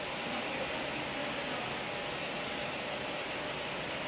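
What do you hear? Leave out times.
A 12,000-bottle-per-hour pure-water filling line running: a steady, even machine whir with a hiss on top, and no distinct knocks or strokes.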